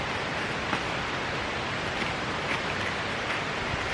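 A steady hiss of background noise, with a faint click about a second in.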